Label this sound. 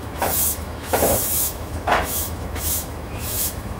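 garden hose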